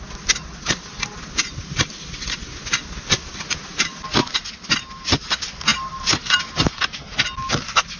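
Long-handled narrow steel digging spade jabbing over and over into hard, gritty soil: a run of sharp clicks and knocks, about two to three a second.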